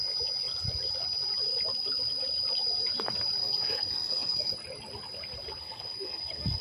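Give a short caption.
Water trickling and splashing from the spouts of a tiered stone garden fountain into its basins, with a steady high-pitched insect drone over it.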